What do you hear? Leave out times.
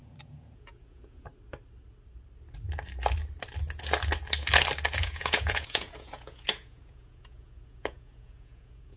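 Clear plastic sticker packaging crinkling and rustling as sheets are handled, in several bursts separated by quieter gaps.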